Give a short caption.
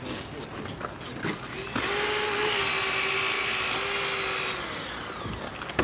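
Battery-powered hydraulic rescue cutters cutting through a car's roof pillars and roof.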